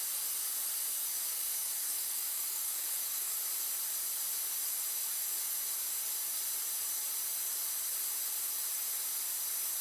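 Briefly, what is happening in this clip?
Vacuum cleaner motor running steadily: a loud, even rushing hiss with a high whine. It is run as white noise to calm a crying newborn.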